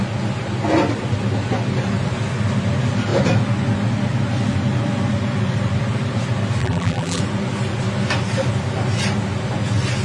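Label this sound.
griddle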